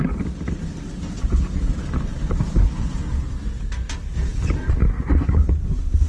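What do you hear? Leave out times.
Elevator doors sliding shut.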